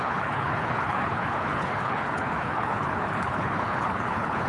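Small twig campfire burning under a hanging metal cup: a steady hiss with a few faint crackles.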